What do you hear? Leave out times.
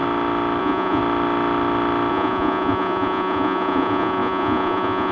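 Audio feedback ringing as a chord of several steady tones, one low and several higher, held at an even level without changing.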